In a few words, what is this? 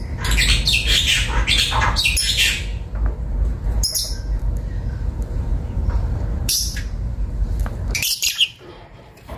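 lovebird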